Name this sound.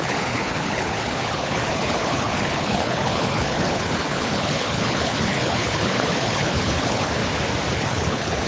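waterfall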